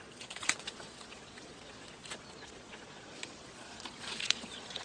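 Water splashing and sloshing in scattered short bursts, with a small cluster of splashes near the end.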